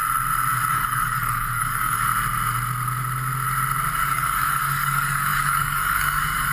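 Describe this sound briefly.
Motorcycle engine running at a steady cruise, its pitch easing down and back up a little as speed changes, under a constant rush of wind and road noise.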